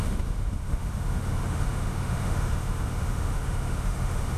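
2015 Victory Cross Country's V-twin engine running at a steady cruise, a low even drone under a haze of wind and road noise.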